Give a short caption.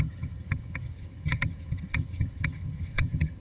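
Irregular sharp clicks and knocks with dull thumps beneath, about ten in all: movement and handling noise on a body-worn action camera while walking.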